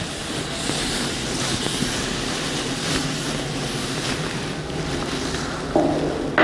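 Board duster being rubbed over a chalkboard to wipe it clean: a soft, steady rubbing hiss. A sudden, much louder sound cuts in just at the end.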